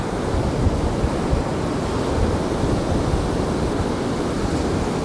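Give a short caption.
Heavy storm surf breaking and washing up the beach, mixed with strong wind buffeting the microphone: a loud, steady rush of noise with an uneven low rumble.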